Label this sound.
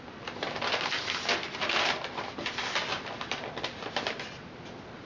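straw sheet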